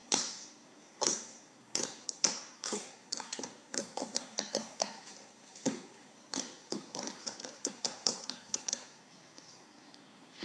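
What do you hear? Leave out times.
Thick white slime being squeezed, folded and pressed by hands, giving an irregular run of sharp sticky pops and clicks.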